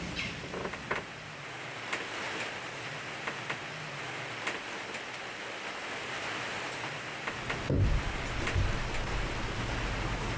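Light rain pattering with scattered sharp drips. About seven and a half seconds in come two low thumps a second apart, followed by a low rumble.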